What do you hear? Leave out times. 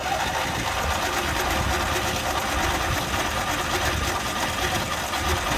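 Murray riding mower's electric starter cranking the engine steadily, with a rapid mechanical chatter that is called a 'stripping out sound'.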